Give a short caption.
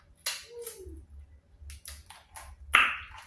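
Eating sounds from a seafood boil: scattered wet mouth clicks and smacks of chewing.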